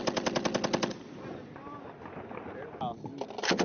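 M240 belt-fed machine gun firing 7.62 mm rounds in bursts, roughly a dozen shots a second. One burst stops about a second in, and a second burst starts near the end.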